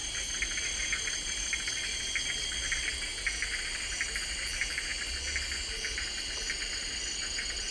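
Insect chorus of crickets or similar insects: several steady high-pitched trills overlapping, one pulsing on and off, over a rapid faint ticking.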